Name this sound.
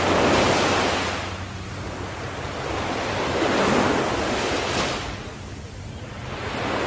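ocean waves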